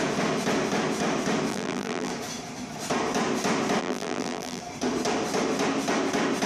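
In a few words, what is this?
power hammer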